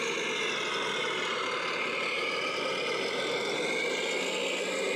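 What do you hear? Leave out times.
Radio-controlled Volvo A45G articulated dump truck model running and tipping its bed, a steady engine-like drone with a motor whir.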